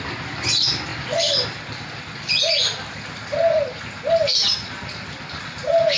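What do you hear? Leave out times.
Caged spotted dove cooing over and over: short, falling coo notes in runs of two or three, with pauses between runs. Sharp high chirps from other small birds sound throughout.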